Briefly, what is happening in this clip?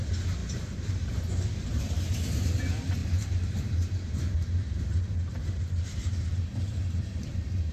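Freight train covered hopper cars rolling past at close range, a steady low rumble of steel wheels on rail.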